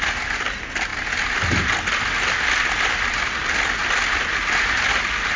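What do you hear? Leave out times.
Many press cameras' shutters firing in rapid, overlapping bursts.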